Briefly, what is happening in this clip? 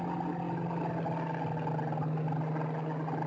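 Sport motorcycle engine running at a steady speed on track, its pitch easing slowly lower, with wind rushing over the onboard microphone.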